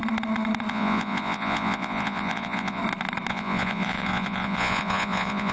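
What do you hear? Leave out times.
Suzuki Hayabusa's inline-four engine pulling steadily at track speed, with wind rushing past the tank-mounted microphone. The engine pitch holds mostly steady, rising and dipping briefly a few times.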